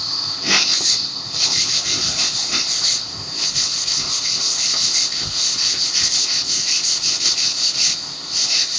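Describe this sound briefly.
A 4 mm chisel being honed on a finishing whetstone.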